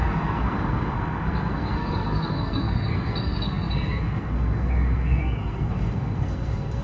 Kleine Campestraße, Braunschweig, Deutschland - Balcony 4thfloor
sound of the city at a balcony on the 4th floor, recorded with a pair of UsiPro and SD702